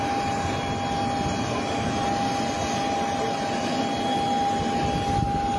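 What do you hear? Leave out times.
Jet aircraft engine running steadily: a constant high whine over an even rushing noise.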